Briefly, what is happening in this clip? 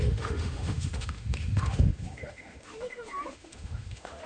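Young children's high voices calling and chattering, with other voices around them.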